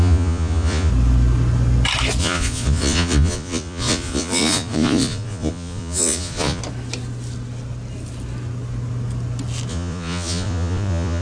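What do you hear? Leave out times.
Scattered sharp clicks and light metallic clinks of forceps and small parts being handled at a repair bench, over a steady low hum. The work is on a mouse's circuit board while its old click switches are swapped for silent ones.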